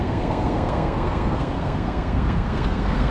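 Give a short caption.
Road traffic on a city street: steady low rumble and tyre noise from passing vehicles.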